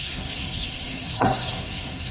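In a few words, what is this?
knife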